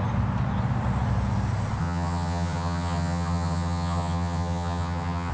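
Road traffic passing: a heavy vehicle's engine running steadily under a general traffic hum, fading a little in the second half.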